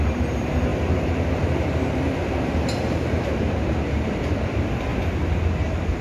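Steady low rumble of heavy street traffic, with queued buses and a Hong Kong Light Rail car standing at the platform. A brief click about three seconds in.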